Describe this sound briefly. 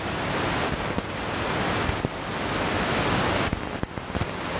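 Radio static from an RTL-SDR receiver tuned to 124 MHz.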